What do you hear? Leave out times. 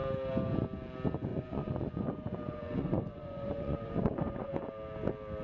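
Volunteer fire station's roof-mounted rotary siren sounding a long, steady tone, a commemorative alarm for the Warsaw Uprising anniversary.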